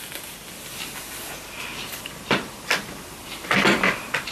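Light plastic clicks and knocks of a hair straightener and comb being handled: two single clicks about two and a half and three seconds in, then a louder cluster of clicks near four seconds.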